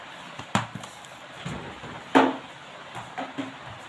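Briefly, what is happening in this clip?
A plastic cricket bat striking a small ball, and the ball bouncing on a hard floor: a series of sharp knocks, four loud ones with fainter ones between.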